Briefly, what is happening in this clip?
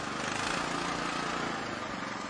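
Single-cylinder Lifan petrol engine of an Oka walk-behind tractor running steadily under way.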